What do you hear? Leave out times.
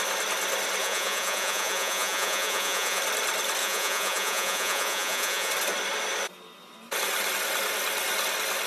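Metal-turning lathe running steadily with a whirring machine noise.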